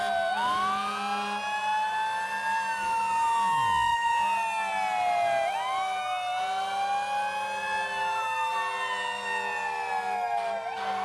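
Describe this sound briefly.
Several fire truck sirens sounding at once, their wails rising and falling out of step with one another.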